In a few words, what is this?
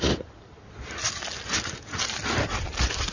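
leaf litter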